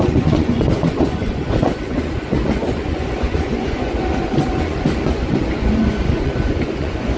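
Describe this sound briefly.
MMTS suburban electric train running along the track, heard from inside the coach: a steady rumble with irregular clacks of the wheels over rail joints.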